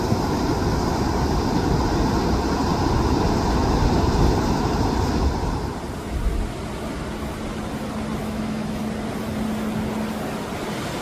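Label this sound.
ocean waves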